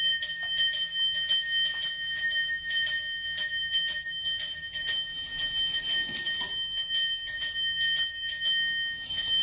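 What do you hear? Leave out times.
A bell rung rapidly and without a break.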